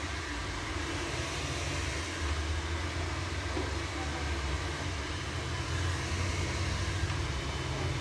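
Handheld hair dryer blowing steadily: an even rush of air with a low hum beneath it.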